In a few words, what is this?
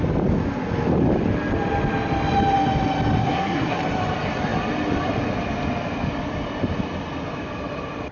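train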